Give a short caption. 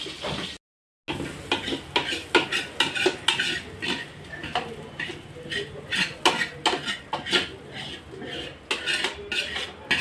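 Metal ladle scraping and knocking against a large metal cooking vessel as cooked food is scraped out into a pot. The first part holds a steady low hum with an occasional clatter; after two short breaks comes a quick run of scrapes and clinks.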